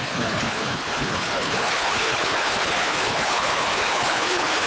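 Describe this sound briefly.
Water running in a small spring-fed stream, a steady rushing hiss that grows gradually louder.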